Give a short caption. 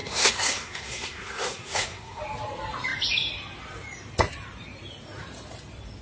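A man's forceful hissing exhalations, several short breaths, as he gears up to chop a brick by hand.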